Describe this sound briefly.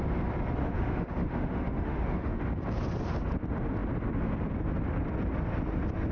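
Aveta Ranger 110 motorcycle's small single-cylinder engine running on the move, its pitch rising and falling several times as the bike speeds up and eases off, under a steady rush of wind on the helmet-mounted camera.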